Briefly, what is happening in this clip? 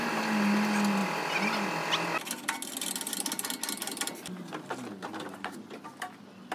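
Body-shop repair on a crashed car.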